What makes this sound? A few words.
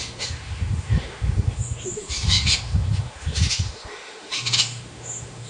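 bird flock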